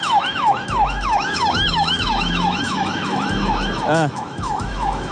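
Police car siren in a fast yelp, its pitch sweeping up and down about three to four times a second, with a brief faster warble a little over three and a half seconds in before the yelp resumes.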